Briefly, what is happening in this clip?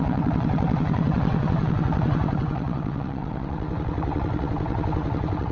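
Diesel-engine-driven circular sawmill running steadily, its large blade spinning and cutting lengthwise through a log.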